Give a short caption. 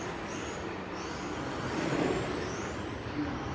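Electric 1:10 RC touring cars racing on an indoor carpet track: high-pitched motor whines that rise as the cars accelerate out of the corners, again and again as they pass, over a steady hiss of tyres on the carpet.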